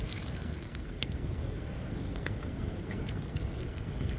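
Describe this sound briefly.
Split-log wood fire burning, with irregular crackles and pops and a low rumble of the flames underneath.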